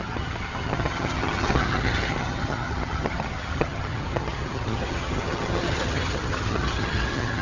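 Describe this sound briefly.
Steady rain on a wet street.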